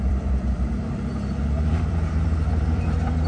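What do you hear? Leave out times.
Komatsu D51PX crawler bulldozer's diesel engine running under load as it pushes soil. The engine note rises and falls as the load changes, with occasional metallic clanks.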